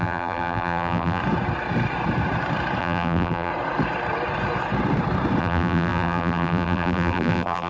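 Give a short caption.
Rescue helicopter flying low overhead, its rotor and engines running loudly and steadily.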